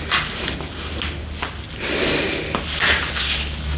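Small metal snap hook on a bag's nylon strap clicking as it is worked and fastened: a few short sharp clicks, the loudest about three seconds in.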